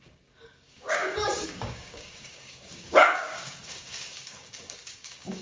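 A dachshund barking twice, sharp barks about a second and a half and three seconds in, with fainter ticking sounds afterwards.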